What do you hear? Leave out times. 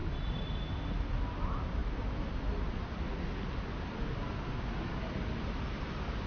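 Heavy rain on a city street with traffic: a steady hiss of rain and wet tyres over a low rumble.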